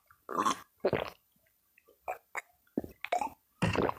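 Close-miked mouth sounds of drinking and eating: gulps from a bottle and short breathy exhales, heard as a string of brief separate bursts.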